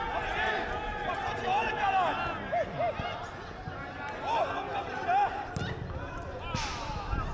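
Players' distant shouts and calls across an outdoor football pitch, with one sharp thud of a football being kicked about five and a half seconds in.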